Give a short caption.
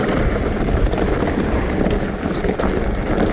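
Wind buffeting the microphone over an electric mountain bike descending a dirt trail: steady rumble of the tyres on the ground, with frequent rattles and knocks from the bike over the bumps.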